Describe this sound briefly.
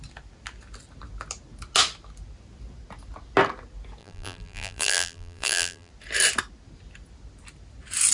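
Slime being mixed and squished by hand.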